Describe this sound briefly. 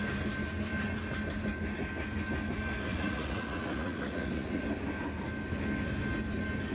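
Loaded coal train's gondola cars rolling steadily past, a continuous rumble of steel wheels on rail with rapid clickety-clack over the joints and a thin steady high tone running over it.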